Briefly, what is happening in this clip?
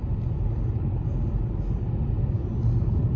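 A car driving at speed on a country road: a steady low rumble of road and engine noise heard from inside the car.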